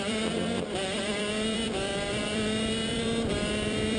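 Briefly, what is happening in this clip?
125 cc two-stroke shifter kart engine at racing speed, heard from on board, its pitch rising and falling again and again as it accelerates, shifts gear and slows for corners.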